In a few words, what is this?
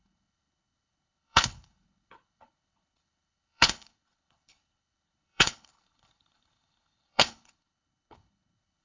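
airsoft pistol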